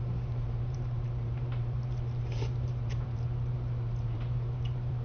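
A person slurping and chewing instant ramen noodles eaten with chopsticks: one longer slurp about two and a half seconds in and small wet mouth clicks, over a steady low hum.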